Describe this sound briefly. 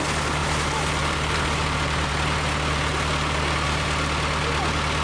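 A running tubewell: the pump's drive hums with a steady low drone while water gushes into the concrete tank.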